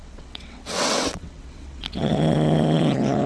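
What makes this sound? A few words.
kitten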